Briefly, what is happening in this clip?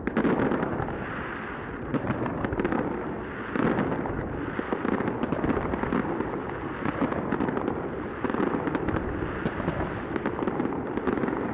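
Aerial fireworks shells bursting in a dense barrage, the bangs following one another with hardly a gap.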